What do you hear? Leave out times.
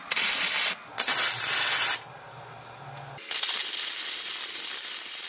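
MIG welder laying short welds on a small steel tube fixture.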